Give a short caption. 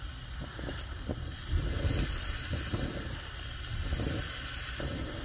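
Coleman 508 single-burner white-gas stove burning as it warms up with a tall yellow flame: a steady hiss with uneven low, fluttering surges of the flame.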